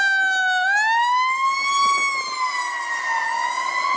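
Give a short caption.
Fire truck sirens on an emergency response: a wail rising and falling.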